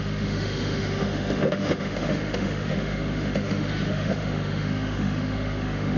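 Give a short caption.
Kioti CX2510 compact tractor's three-cylinder diesel engine running steadily at a constant speed while the tractor drives and works its loader in gravel.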